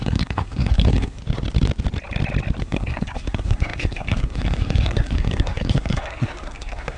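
Hand drywall saw cutting a circular hole in a gypsum drywall ceiling: quick, irregular rasping strokes of the blade through the board.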